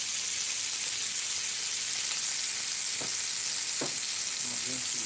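Chicken pieces frying in hot oil in a pot, a steady loud sizzle as they brown.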